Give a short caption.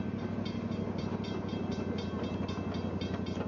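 Miniature park train running along its track, a steady low drone underneath.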